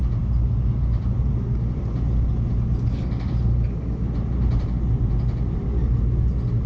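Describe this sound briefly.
Amtrak Cascades passenger train running at speed, heard from inside the coach: a steady low rumble of wheels on rail with light clicks.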